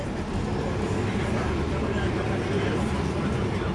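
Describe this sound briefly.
Interior of a NABI 416.15 (40-SFW) transit bus heard from the rear seats: the diesel engine's steady running mixed with road noise.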